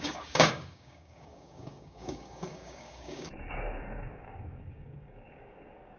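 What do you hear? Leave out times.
Skateboard on concrete.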